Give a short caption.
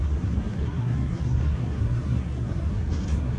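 Steady rushing and splashing of water from a tiered garden fountain, over a heavy, wavering low rumble.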